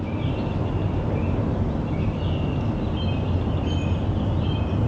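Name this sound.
ambience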